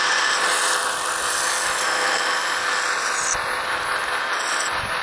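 Precision Matthews PM-1127 metal lathe running and taking a light facing clean-up cut, about ten thousandths deep, across a large plate on its faceplate. A steady machine whir with a faint hum of tones, which cuts off sharply just after four and a half seconds in as the spindle stops.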